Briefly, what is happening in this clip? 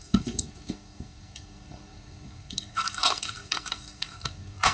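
Hard plastic parts of a Sonoff S20 smart plug's housing and a small screwdriver being handled on a workbench: irregular clicks, knocks and light scrapes as the case is taken apart.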